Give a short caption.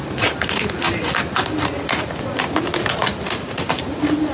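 Small scissors snipping slowly through a sealed chip pouch, the packaging crinkling: a string of faint, irregular snips and crackles.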